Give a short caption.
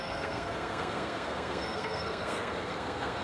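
Historic train hauled by an E656 electric locomotive, with vintage FS passenger coaches, rolling slowly past at close range: a steady rumble of wheels on rail.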